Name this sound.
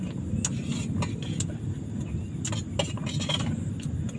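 cookware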